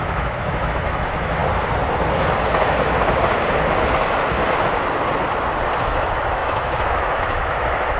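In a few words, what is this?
train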